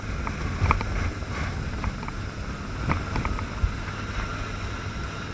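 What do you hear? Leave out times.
Helicopter hovering low overhead during a litter hoist at sea: a steady rumble of rotor and engine noise, with rotor downwash buffeting the microphone and scattered short clicks.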